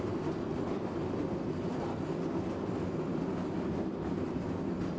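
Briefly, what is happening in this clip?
1919 Birney single-truck streetcar running along its track, a steady rumble of wheels on rail and running gear heard from inside the car.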